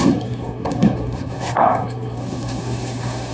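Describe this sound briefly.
Kitchen knife cutting pineapple on a cutting board: a few separate knocks.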